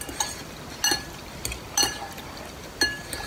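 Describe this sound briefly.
Metal fork clinking against a glass bowl of noodles.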